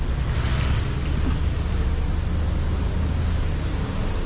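A car driving on wet streets, heard from a camera on its hood: steady low wind rumble on the microphone over tyre and road hiss, the hiss swelling briefly about half a second in.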